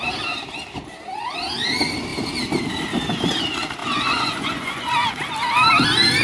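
Huffy Torex 24-volt electric ride-on ATV's motor and gearbox whining. The pitch climbs about a second in, wavers, then climbs again near the end.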